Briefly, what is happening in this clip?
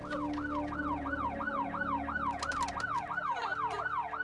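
Loud noisy rush with sharp clicks.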